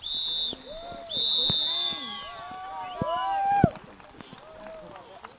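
Referee's whistle sounding in blasts, a short one and then a longer one after a first blast ending at the start, the pattern typical of the full-time signal. High children's voices shout and call out over and after the last blast.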